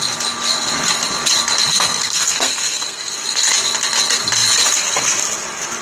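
Orange plastic toy car track set: a steady motor whine under scattered small clicks and rattles of die-cast toy cars on the plastic track.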